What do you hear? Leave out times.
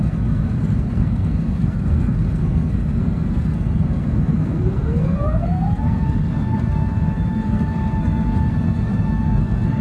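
Steady cabin roar of an Airbus A380 climbing out after takeoff, its Rolls-Royce Trent 900 engines and airflow heard through the fuselage, heaviest in the low end.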